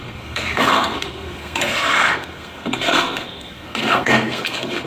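Steel spoon stirring a thick curry gravy in a steel kadai, scraping across the pan in strokes about once a second.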